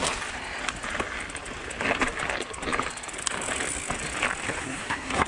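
Mountain bike rolling over loose rock and dirt singletrack: tyres crunching and the bike rattling with a steady run of irregular clicks over a noise of wind and trail.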